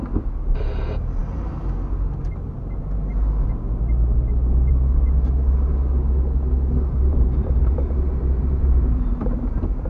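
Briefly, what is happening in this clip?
Car engine and road rumble heard from inside the cabin while driving in city traffic, a deep low rumble that swells and eases with speed.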